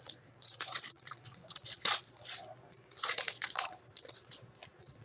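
Foil wrapper of a hockey card pack being torn open and crinkled by hand, in several short crackling bursts that trail off near the end.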